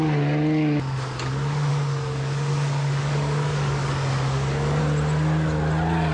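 Off-road 4x4's engine running steadily under load, a deep even drone that dips briefly about half a second in.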